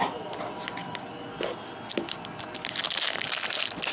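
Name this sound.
card pack wrapper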